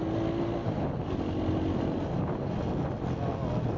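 Honda Grand single-cylinder four-stroke motorcycle engine, fitted in a Honda Win 100, running steadily while the bike is ridden, with wind noise on the microphone.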